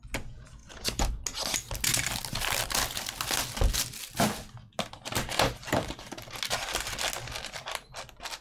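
Panini Prizm basketball retail box being torn open by hand, then its foil-wrapped card packs crinkling and rustling as they are pulled out and stacked, with many sharp clicks and crackles.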